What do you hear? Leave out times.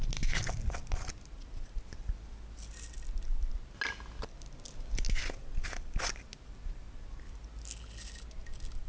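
Close-up handling of plastic makeup packaging and slime containers: scattered clicks and crackles.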